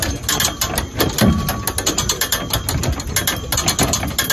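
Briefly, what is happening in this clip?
Wall jack's ratchet clicking over and over as its handle is pumped, winching a framed wall upright on its cable.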